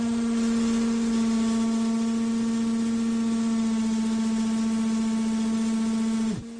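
Cordless drill with a spade bit boring into a wooden door, its motor giving a steady whine that drops in pitch and cuts out near the end. The drilling goes slowly, which the driller takes for a battery low on charge.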